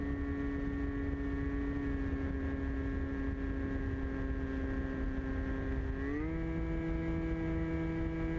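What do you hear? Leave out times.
Electric motor and propeller of a TBS Caipirinha FPV flying wing, heard from its onboard camera as a steady buzzing whine.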